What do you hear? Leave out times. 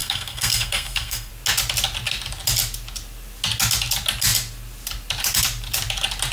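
Typing on a computer keyboard: fairly faint key clicks in short, irregular runs with brief pauses between them.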